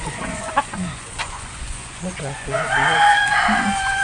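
A flock of white laying hens clucking in short calls, with one bird's louder, drawn-out call coming in about three seconds in.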